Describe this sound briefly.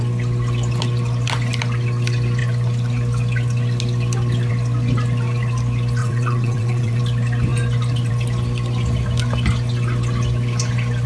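Aquarium pump humming steadily, with occasional small drips and clicks of water.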